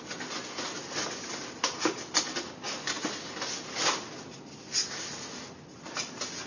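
Stiff paper pieces of an IQ lamp rustling and crackling in short, irregular crinkles as they are bent and slotted into one another by hand.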